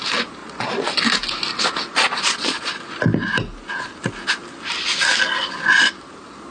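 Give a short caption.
A knife sawing through toasted bread crust.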